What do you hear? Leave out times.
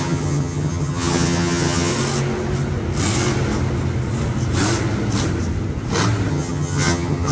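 A loud motorsport engine runs throughout, revving up and down repeatedly, with many sharp cracks over it.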